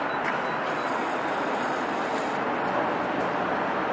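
Steady city street traffic noise: an even rush of passing vehicles that holds at one level throughout.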